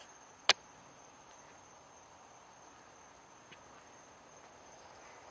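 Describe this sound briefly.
Crickets trilling steadily in one high continuous tone over a faint hiss.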